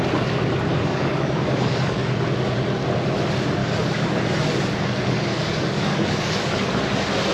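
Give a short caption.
A motor yacht's engine running steadily while underway, with water rushing along the hull and wind buffeting the microphone.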